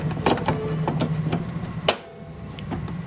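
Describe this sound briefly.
Ink cartridge being handled and pushed into the carriage of an HP DeskJet Ink Advantage 3835 printer: a run of sharp plastic clicks and taps over a steady low hum, with a deep rumble earlier on.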